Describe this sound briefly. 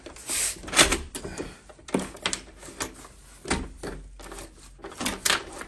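A front door's lever handle, latch and thumb-turn cylinder being worked by hand, giving a series of separate metallic clicks and clunks.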